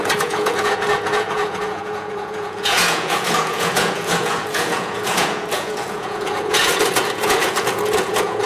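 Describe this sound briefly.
Electric walnut-cracking machine running.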